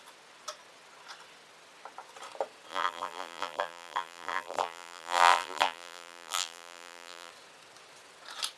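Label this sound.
motor reassembly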